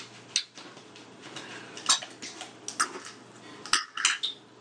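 Eating sounds: a fork clicking against a plate about five times, with chewing in between.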